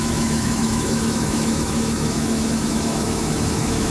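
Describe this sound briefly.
Boat engine running steadily, a constant droning hum under a rushing hiss of wind and water.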